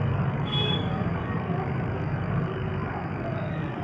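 Steady low background hum or rumble, with a brief faint high squeak about a second in.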